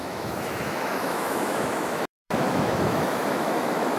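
Ocean surf washing steadily, heard as an even rush of noise. The sound cuts out completely for a moment about halfway through.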